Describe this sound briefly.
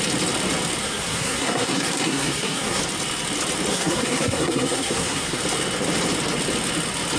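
Steel wire ring making machine running steadily: wire drawn through straightening rollers and bent by coiling rollers, giving a continuous mechanical running noise with a few faint clicks.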